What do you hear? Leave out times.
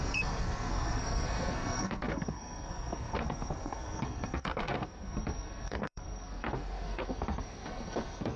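Riding noise from a Gotway MCM4 electric unicycle, picked up by a camera mounted close to its wheel: a steady rush of wind with many irregular clicks and knocks as the wheel rolls over the joints of paving slabs, and a faint high steady whine.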